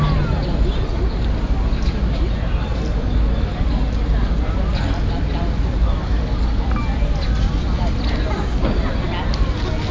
小小福, National Taiwan University - At the university
At the university, Bicycle sound, Footsteps
Taipei City, Taiwan